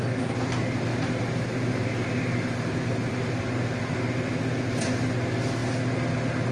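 Steady low mechanical hum of an appliance or fan running in the room, with a short click and a brief rustle about four and a half seconds in from the cable being handled.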